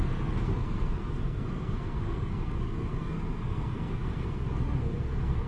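Steady low rumble heard from inside a car cabin: the car's engine running, with the noise of surrounding road traffic.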